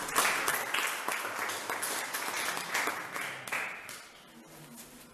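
Audience applauding, a dense patter of hand claps that dies away about three and a half seconds in.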